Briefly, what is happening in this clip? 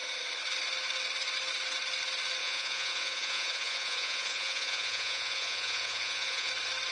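Metal cutting on a CNC boring mill: the spindle turns a cutter through steel under coolant, giving a steady, loud, high-pitched cutting noise over a constant machine hum. The sound changes abruptly a few times.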